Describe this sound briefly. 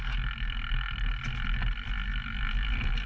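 Downhill mountain bike running down a rough dirt trail, heard through action-camera microphones: a constant heavy rumble of wind and ground noise with frequent knocks and rattles from the bike over bumps.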